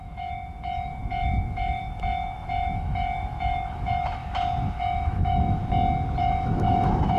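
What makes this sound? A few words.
crossing bell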